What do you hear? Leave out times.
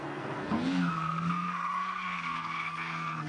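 Car engines revving hard, the pitch climbing and dropping again and again through gear changes, with long tyre squeals as the cars slide around the cones.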